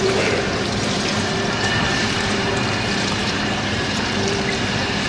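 Steady workshop background noise with a low machine hum.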